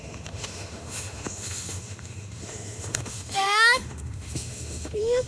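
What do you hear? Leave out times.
Children's voices calling out across the street.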